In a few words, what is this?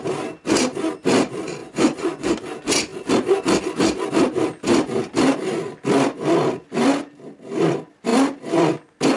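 hand saw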